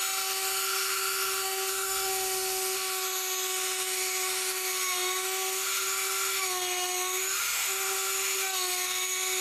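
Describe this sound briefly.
Electric plunge router starting up and running at speed.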